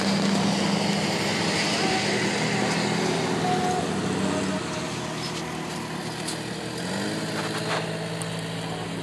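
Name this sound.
engine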